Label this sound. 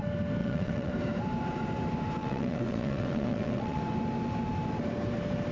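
crossing alarm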